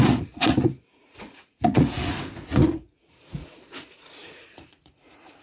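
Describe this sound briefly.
A stuck wooden dresser drawer scraping in its runners as it is forced in three hard tugs, each ending in a sharp knock.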